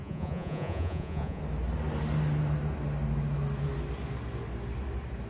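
City bus engine running close by, with a steady low hum that swells in loudness around the middle and eases off toward the end.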